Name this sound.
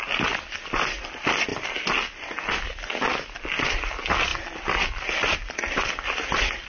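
footsteps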